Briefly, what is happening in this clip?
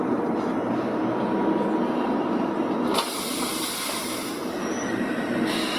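Automatic couplers of two Deutsche Bahn ICE trainsets coupling over the steady hum of the standing trains.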